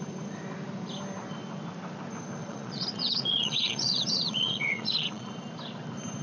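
Birds chirping faintly over a quiet outdoor ambience: a few single chirps, with a quick flurry of short, falling chirps in the middle.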